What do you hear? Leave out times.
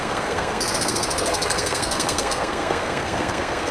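Cililin (crested jay) calls.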